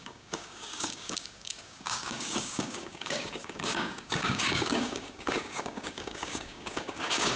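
Cardboard retail box handled and opened by hand: a run of irregular taps, scrapes and rustles as card slides against card.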